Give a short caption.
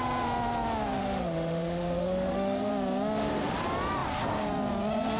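GEPRC Mark 5 FPV quadcopter's brushless motors and propellers whining loudly, the pitch rising and falling with the throttle.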